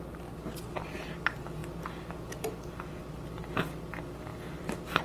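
Baby mouthing and sucking on a whole strawberry: faint wet mouth clicks, scattered about once a second, the strongest about three and a half and four and a half seconds in.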